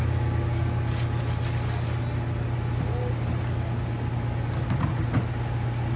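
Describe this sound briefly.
Steady low roar of a hawker's wok stove.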